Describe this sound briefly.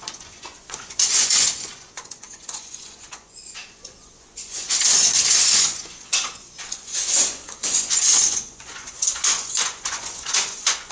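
Wooden handloom weaving: irregular sharp clacks of the beater and shuttle.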